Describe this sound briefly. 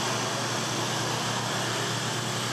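Food-stall kitchen work: occasional clinks of a metal ladle and strainer against steel pots, and knocks on a wooden chopping block, over a steady low hum and a constant noisy rush.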